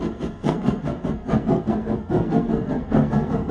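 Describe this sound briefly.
Steam locomotive No. 131 working a passenger train, its exhaust beats coming in a steady rhythm and growing louder as it approaches.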